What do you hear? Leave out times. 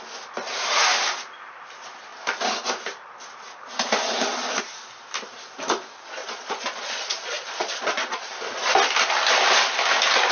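Cardboard shipping box being opened by hand.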